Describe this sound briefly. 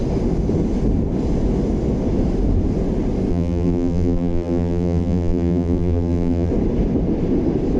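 Interior running noise of an 81-760A/761A "Oka" metro car moving through a tunnel: a loud, steady, low rumble with no breaks.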